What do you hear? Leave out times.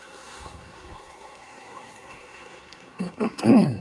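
Small waves washing and lapping against a rocky shoreline in a light wind, with faint handling knocks from fishing gear.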